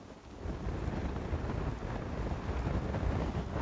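Wind buffeting the microphone: a low, rumbling noise that builds about half a second in and then holds steady.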